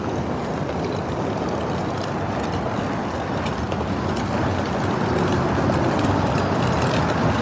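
Plastic wheels of a folding wagon rolling over rough asphalt, a steady rumbling rattle that grows a little louder toward the end.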